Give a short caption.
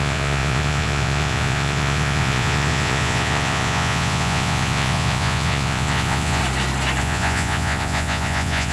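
Tractor engine running steadily as it pulls a hay rake through cut hay.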